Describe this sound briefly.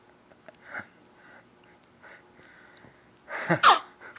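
A baby's breathy mouth sounds made with her tongue out, in three bursts that fall in pitch.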